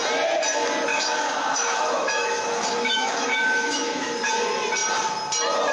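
Temple aarti: many bells and cymbals clanging rapidly and without a break over a steady ringing drone.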